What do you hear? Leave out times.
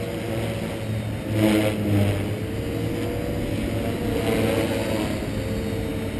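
Walkera V450D01 electric RC helicopter in flight: its motor and rotor hum keeps rising and falling in pitch as it is thrown through aerobatic manoeuvres.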